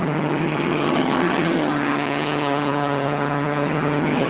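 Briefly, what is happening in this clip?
Race cars driving past one after another at speed, their engines revving and falling in pitch as each goes by. A low, steady engine note from a slow-rolling car comes first.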